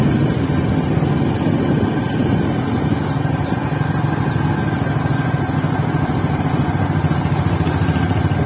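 Steady engine and road noise heard from inside a moving vehicle driving along an unpaved road.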